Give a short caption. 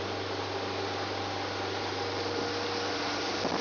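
Outboard motor running steadily with the boat under way at speed, mixed with the rush of water in the wake and wind on the microphone.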